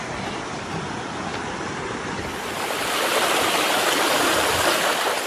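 Steady rushing of a shallow stream running over rocks, louder and brighter from about two and a half seconds in, then cutting off abruptly just before the end.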